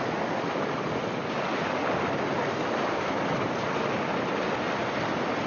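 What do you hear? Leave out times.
Wind blowing across the microphone over choppy open water, with waves washing.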